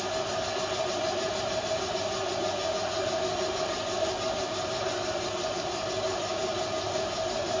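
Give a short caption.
Steady mechanical hum with two low steady tones over a hiss.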